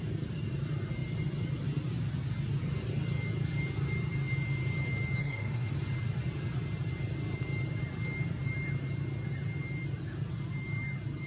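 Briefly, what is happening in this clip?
Steady low rumble.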